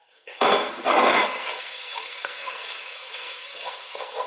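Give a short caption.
Wooden spoon stirring and scraping sautéed onion, celery and bell pepper with spices in a hot pot.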